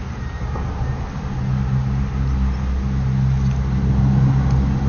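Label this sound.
engine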